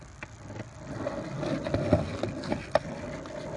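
Skateboard wheels rolling on a concrete sidewalk: a rumble that builds from about half a second in, with a few sharp clacks along the way.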